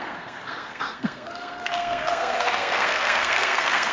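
Audience applauding, swelling about two seconds in and then holding steady.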